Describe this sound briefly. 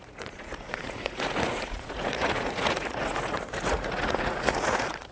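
Soil pouring from a crinkling plastic bag into a stone planter, a steady rustling hiss with small clicks.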